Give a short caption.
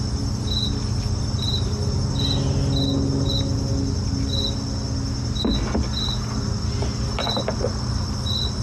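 Crickets chirping.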